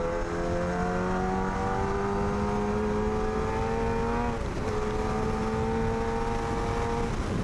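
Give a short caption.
Suzuki GSX-R1000 inline-four engine running at highway speed over steady noise.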